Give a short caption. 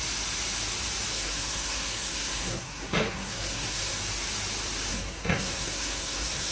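WashTec SoftCare2Pro rollover car wash spraying liquid onto the car: a steady hiss.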